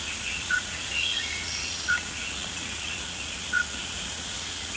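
Wetland ambience: a short, high call repeated four times, about every one and a half seconds, with a few faint higher chirps in the middle, over a steady low hum and hiss.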